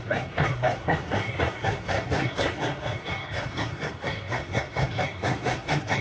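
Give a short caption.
Baldwin narrow-gauge steam locomotive working under load.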